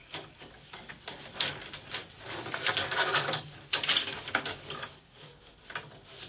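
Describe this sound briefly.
Thin cedar strips clattering, knocking and sliding against each other and a table saw's steel top as they are lined up and stood on edge into a bundle. Irregular clicks and wooden knocks come in bursts, with scraping between them.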